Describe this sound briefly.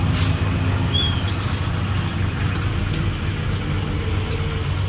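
Outdoor ambience: high, buzzy trilling calls in repeated bursts over a steady low rumble.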